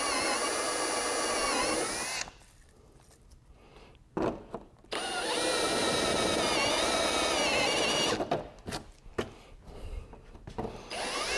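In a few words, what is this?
power drill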